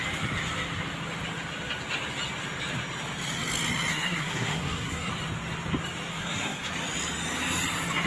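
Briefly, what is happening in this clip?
Heavy engines of ship-to-ship bulk loading machinery running with a steady low drone.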